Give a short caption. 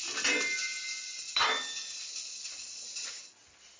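Water poured from a glass over a fish in a metal baking tray.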